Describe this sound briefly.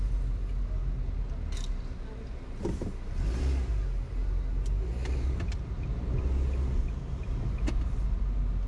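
Car driving through city streets: a steady low road rumble, with a few brief sharp clicks scattered through it.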